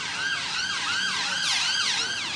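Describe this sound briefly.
Street traffic passing.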